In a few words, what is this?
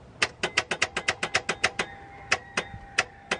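car starter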